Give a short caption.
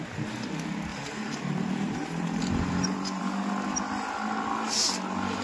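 Riding noise from a bicycle on a paved road.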